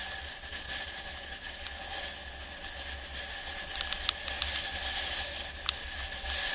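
Wind rushing over a bike-mounted camera and tyres rolling on a concrete road as a mountain bike coasts downhill, with a faint steady whine under it. A few sharp clicks of rattles over bumps come in the middle, and the rushing gets louder near the end as the bike picks up speed.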